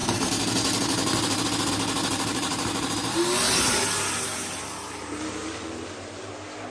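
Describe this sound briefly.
Drag race car engines held at a steady high rev, in several abruptly cut segments.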